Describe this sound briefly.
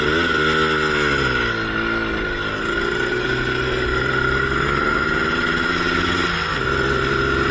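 ATV engine running on a trail, its pitch climbing and dropping as the throttle is worked, with rattling from the machine.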